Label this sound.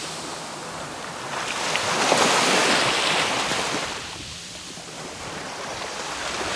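sea waves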